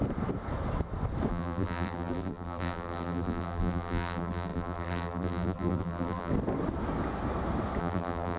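East Coast InterCity 125 (HST) train of Mark 3 coaches running past on the rails: a steady rumble with repeated wheel clicks over rail joints.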